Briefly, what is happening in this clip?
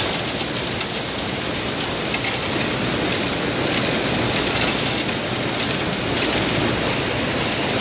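Steady machinery noise on a factory floor, a rotary parts feeder running among metal-forming machines, with a constant high hiss.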